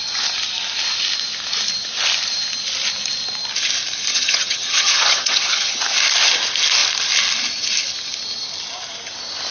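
Dry fallen leaves rustling and crackling underfoot as a macaque forages through leaf litter. The crackles come in faint scattered bursts, busiest from about four to seven seconds in.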